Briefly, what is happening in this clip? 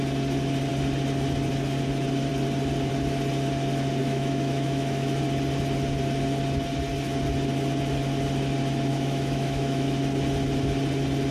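Steady mechanical hum with a few fixed pitches, from running machinery.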